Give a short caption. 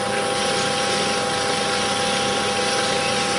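Steady hiss and hum with a few fixed tones, unchanging throughout: background noise of a silent-film transfer rather than any sound of the machines shown.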